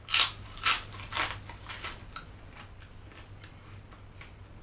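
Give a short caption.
Close-miked biting and chewing of crispy fried snacks, shrimp crackers and corn fritters, with several bursts of loud crunching separated by quieter chewing.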